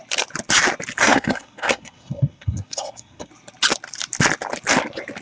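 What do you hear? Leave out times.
Baseball card packs and cards being handled: crinkling and rustling of the pack wrappers and cards sliding on one another, in short, irregular bursts.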